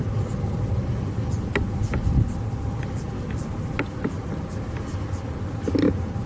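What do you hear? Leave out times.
Bombardier Challenger 350 business jet climbing away, its twin Honeywell HTF7350 turbofans a low rumble that slowly fades as the aircraft recedes. A few faint clicks sound through it.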